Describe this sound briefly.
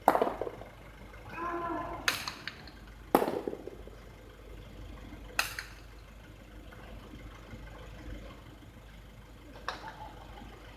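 Sharp cracks of a hard jai alai ball (pelota) striking the fronton wall and court during a rally, about a dozen irregularly spaced impacts.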